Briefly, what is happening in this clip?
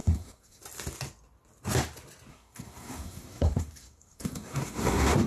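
A box cutter slicing the packing tape on a cardboard box, and the box being worked open: tape tearing, cardboard scraping, and several sharp knocks.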